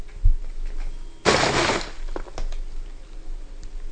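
Black plastic trash bag being shifted by hand: one loud crinkling rustle of the plastic lasting about half a second, about one and a half seconds in, with a few lighter rustles and knocks around it.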